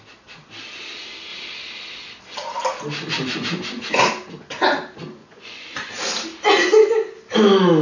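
A woman sputters a mouthful of water back into a mug with a hiss of breath. Fits of breathy laughter follow, ending in a longer, fuller laugh.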